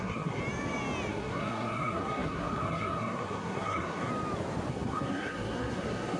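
A steady rush of surf and wind noise with crowd ambience, overlaid by several long, held horn tones that overlap and start and stop; a higher one starts about five seconds in and holds on.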